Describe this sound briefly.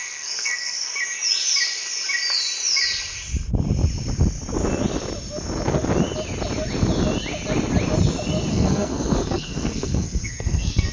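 Birds calling and insects chirping in a steady rhythm.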